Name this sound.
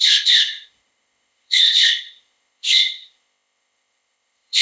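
budgerigar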